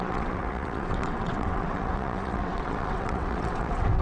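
Electric fatbike riding on asphalt: a steady hum from its electric motor with tyre and wind noise on the microphone, and a short low thump about four seconds in.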